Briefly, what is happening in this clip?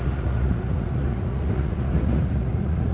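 Motorbike riding along a road: steady wind rumble on the microphone over the motorbike's engine and road noise.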